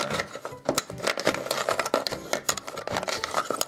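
Wooden toy spoon stirring flat wooden game pieces around inside a cardboard pot: a quick, continuous run of light clicks and clatter as the pieces knock together and against the pot.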